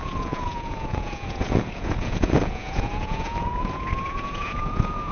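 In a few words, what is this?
siren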